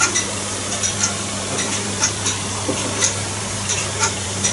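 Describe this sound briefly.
Stuart model steam hammer working.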